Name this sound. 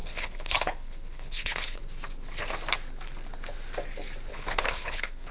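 paper pages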